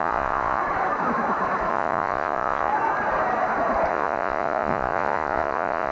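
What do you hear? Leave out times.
Long, unbroken laughter from a sitcom studio audience, a dense, steady wash of many voices laughing at once that follows a fluffed line.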